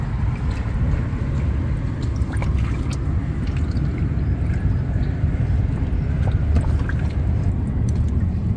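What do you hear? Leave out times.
Seawater sloshing and lapping among shoreline rocks, with scattered small drips and splashes over a steady low rumble.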